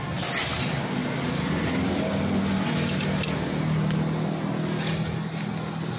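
A motor vehicle engine running steadily at a low pitch, with a few sharp metallic clicks of a hand wrench working a bolt.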